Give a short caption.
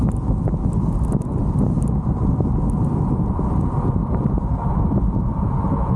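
Wind rumbling on a helmet-mounted camera's microphone with tyre noise on asphalt as an e-bike rolls along, peppered with scattered sharp clicks.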